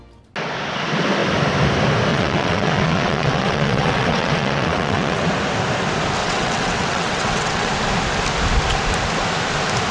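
Steady rush of a shallow river running over boulders, starting abruptly about half a second in.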